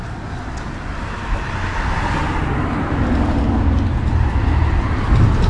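A car passing on the street, its tyre and engine noise swelling to a peak about two and a half seconds in and then fading. A low rumble grows louder toward the end.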